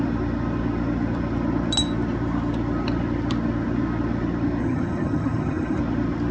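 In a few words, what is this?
glass dropper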